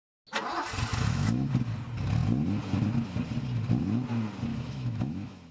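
A car engine comes in suddenly and is revved up and down several times, the revs rising and falling in quick blips, then fades out near the end.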